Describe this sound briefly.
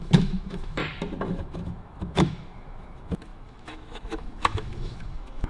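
Irregular clicks, knocks and scrapes of small metal parts being handled: instrument gauges and their bezels being fitted into an aluminium dashboard panel.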